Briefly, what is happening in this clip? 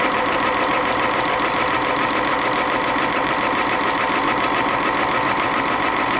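YHM CF Series CNC spring coiling machine running at speed, coiling and cutting 0.2 mm wire compression springs at about 400 a minute.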